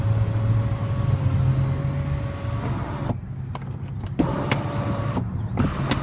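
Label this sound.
moonroof motor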